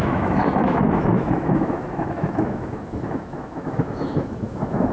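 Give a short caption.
A long rolling thunder rumble.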